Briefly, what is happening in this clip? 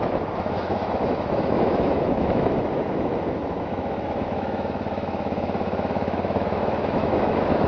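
Yamaha XT660Z Ténéré single-cylinder engine running on the move, heard under a heavy rush of wind on the helmet microphone.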